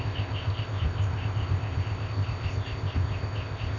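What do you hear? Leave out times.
Forest ambience: a steady low rumble under an even hiss of wind-blown foliage.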